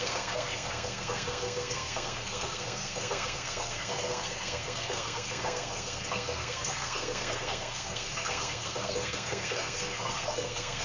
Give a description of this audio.
small microphoms in the well near old hydroelectric power station